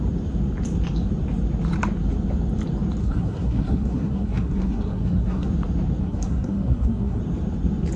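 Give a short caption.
A person chewing mouthfuls of pesto pasta, with scattered small mouth clicks, over a steady low hum.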